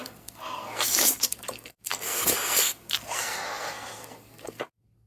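Close-miked eating sounds: chewing and biting on cheesy spicy noodles and grilled fermented pork sausage, in three stretches separated by brief silent breaks, ending suddenly a little before the close.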